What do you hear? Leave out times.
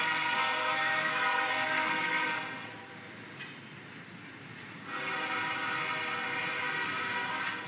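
Freight locomotive air horn sounding three long blasts.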